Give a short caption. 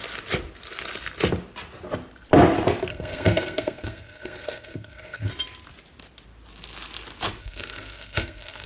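Hands squeezing, folding and stretching fluffy slime mixed with beads and glitter: many small, irregular crackles and pops.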